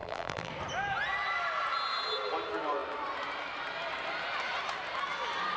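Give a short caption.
Indoor volleyball rally on a hardwood court: the ball is served and struck, sneakers squeak on the floor, and players call out to each other.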